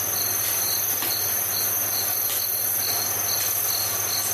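Crickets chirping steadily, about three chirps a second, over a continuous high steady tone and a low hum. A few faint clicks from handling kitchen things.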